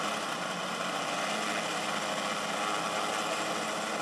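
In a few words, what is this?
model aircraft engine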